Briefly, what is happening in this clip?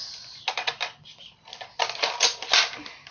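Nerf Spectre Rev-5 toy blaster being cocked and worked: a string of sharp plastic clacks and clicks.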